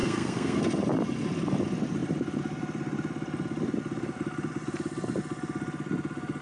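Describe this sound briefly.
Dirt bike engine running under way, heard from on the bike.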